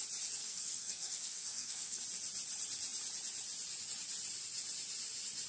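Stovetop pressure cooker hissing steadily and high as steam escapes from its weight valve.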